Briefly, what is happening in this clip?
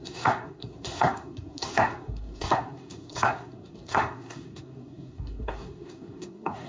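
Kitchen knife chopping vegetables (tomato and onion) on a wooden cutting board.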